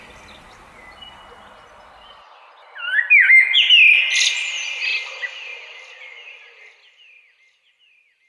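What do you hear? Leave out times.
Common blackbird singing: two fluty, warbling phrases.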